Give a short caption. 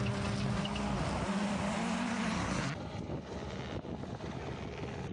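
Rally car engine revving hard, its pitch rising and falling repeatedly as it works through the gears.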